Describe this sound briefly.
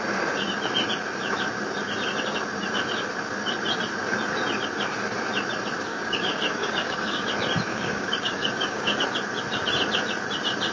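Baby chicks peeping without pause, a dense stream of short high cheeps. A few sharp clicks stand out.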